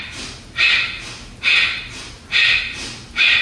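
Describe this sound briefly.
Kapalabhati breathing.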